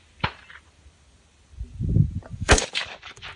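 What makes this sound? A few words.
rifle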